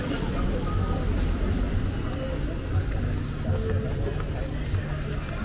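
Evening street ambience while walking: indistinct voices of passers-by over a steady low rumble, with regular soft thuds of the walker's footsteps.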